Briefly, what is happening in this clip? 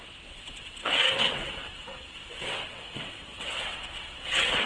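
Narrow-gauge steam tank locomotive No. 403 working slowly along the track.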